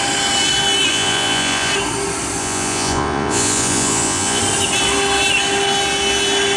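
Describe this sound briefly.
AccTek AKM-1325 CNC router engraving grooves in an MDF sheet. The spindle whines steadily over the rasping hiss of the bit cutting the board, and a few times its higher tones briefly fall away and return.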